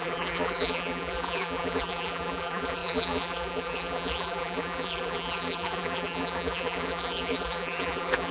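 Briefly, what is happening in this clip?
Honey bee swarm clustered on and entering a swarm-trap box, making a steady massed buzzing hum with a clear low tone.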